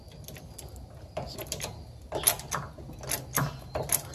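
A string of sharp, irregular metallic clicks and clanks, from steel jacking gear being handled beside a raised trailer. They start about one and a half seconds in and come more often and louder towards the end.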